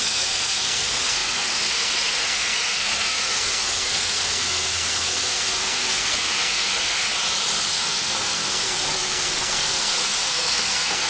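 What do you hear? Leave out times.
Julienned bottle gourd peel sizzling in hot refined oil in a wok: a steady, even hiss that does not let up.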